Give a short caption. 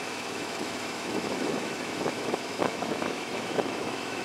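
Motorcycle engine and wind noise heard from a bike-mounted camera while riding in traffic.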